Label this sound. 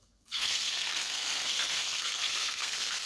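frying food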